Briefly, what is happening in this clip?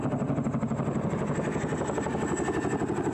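Two-bladed Bell Huey-type firefighting helicopter passing close during a water drop.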